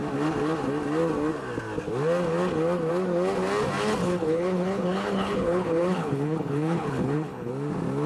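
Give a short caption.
Ski-Doo Summit X snowmobile's 800 cc two-stroke engine, running at a steady low speed.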